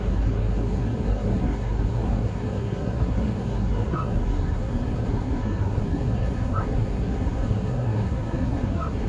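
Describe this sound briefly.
Steady low rumble of a Kia Sportage 1.6 T-GDI standing with its engine running, heard inside the cabin. Four short faint beeps come from the dashboard as its buttons are pressed.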